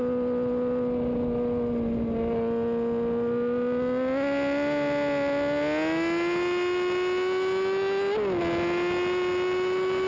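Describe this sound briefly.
2005 Yamaha R1 inline-four sportbike engine at speed on track, heard from on board with wind rushing over the microphone.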